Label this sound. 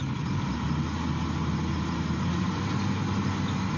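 combine harvester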